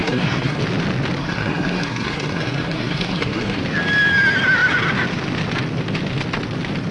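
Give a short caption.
Horse whinnying over a steady low rumbling noise.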